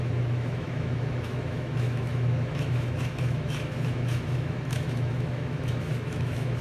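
Scissors snipping and sliding through a sheet of glossy metallic film, the film crinkling in short scattered bursts, over a steady low hum from a bathroom exhaust fan.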